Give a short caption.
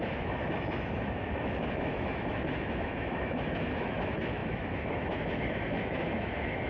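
Indian Railways express train running through the station at speed without stopping, its coaches passing close by in a steady, loud noise of wheels on rail.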